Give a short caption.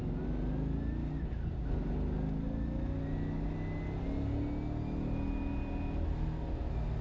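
Nissan S13 drift car's engine heard from inside the cabin, revving up and down repeatedly as the car accelerates and shifts.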